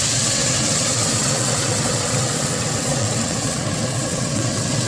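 Water poured into hot oil and rice in a kadai, hissing and sizzling loudly as it steams, slowly dying down.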